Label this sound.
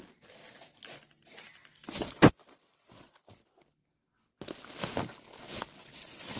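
plastic bag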